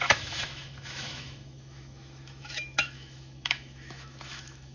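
Raw chicken pieces being handled in a plastic bowl: two sharp knocks right at the start with a short rustle, then a single knock about three seconds in and a couple of lighter clicks soon after.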